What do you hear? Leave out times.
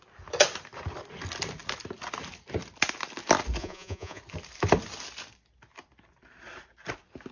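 Clear plastic shrink wrap being torn and crinkled off a trading-card box.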